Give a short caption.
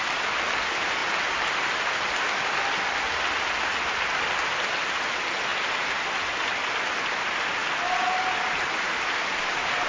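Concert-hall audience applauding steadily after the close of a piano concerto, with a few voices calling out over the clapping.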